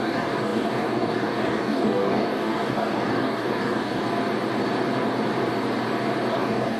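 A steady machine hum with hiss, falling away suddenly at the very end.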